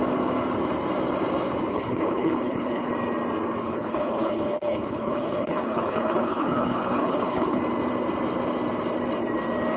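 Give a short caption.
Sur-Ron X electric dirt bike under way: a steady motor and drivetrain whine that drifts up and down in pitch with speed, over tyre and wind noise. The bike's bearings are noisy.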